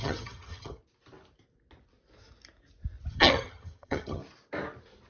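Household items knocking and clattering as a kitchen drawer is emptied and reorganised, with a louder clatter about three and a half seconds in. A brief rising whine comes right at the start.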